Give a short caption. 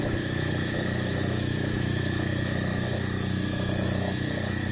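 Handheld electric starter spinning a model aircraft engine by its spinner.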